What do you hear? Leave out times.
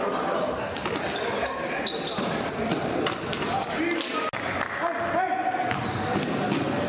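Live basketball game sound in a gymnasium: a basketball bouncing on the court floor, with indistinct voices of players and spectators echoing in the hall.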